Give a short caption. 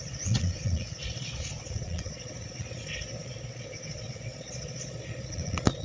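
Steady, high, pulsing insect chorus.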